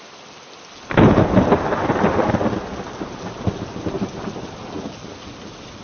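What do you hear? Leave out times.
Steady rain falling.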